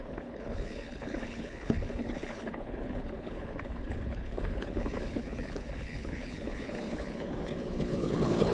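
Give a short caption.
A Scott Spark RC full-suspension mountain bike being ridden over dry, dusty trail, heard from an on-bike action camera: steady tyre rumble, drivetrain and frame rattle, and wind on the microphone.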